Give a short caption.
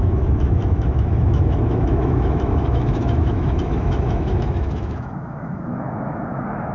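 A Gulfstream G650ER business jet's twin Rolls-Royce BR725 turbofans at takeoff power, growing loud as it rolls and lifts off past.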